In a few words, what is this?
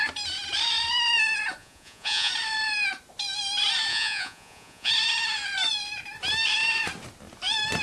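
kitten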